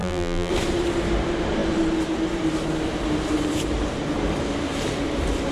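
Subway train noise heard from inside a metro car: a steady rumble with a motor hum that slides slowly down in pitch. A few soft handling knocks come as the camera is fumbled.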